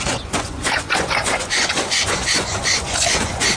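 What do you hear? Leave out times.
Giant panda chewing a carrot.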